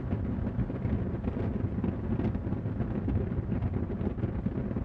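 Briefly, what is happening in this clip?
Prussian P8 steam locomotive 638.1301 running with its train of carriages.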